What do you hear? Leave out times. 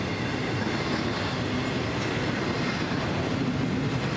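Union Pacific double-stack intermodal train's loaded container well cars rolling past, a loud, steady noise of steel wheels running on the rails.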